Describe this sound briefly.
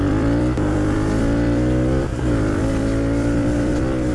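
Small dirt bike's engine revving up while riding.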